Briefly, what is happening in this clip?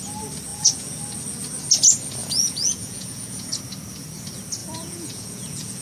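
Sharp, high chirping calls.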